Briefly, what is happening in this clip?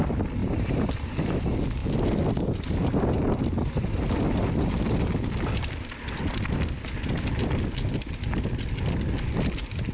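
Wind buffeting the microphone of a camera on a mountain biker riding a dirt trail, with the tyres rolling over packed dirt and small rocks and the bike rattling over bumps in frequent clicks and knocks.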